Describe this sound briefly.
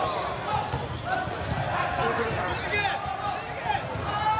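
Volleyball play in a large, echoing hall: players shouting and calling over a din of many voices, with the ball being struck now and then.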